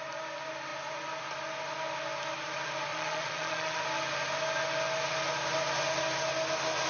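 Diesel locomotive engine sound from a running HO scale model train: a steady drone of several held tones that grows gradually louder as the lead locomotives approach.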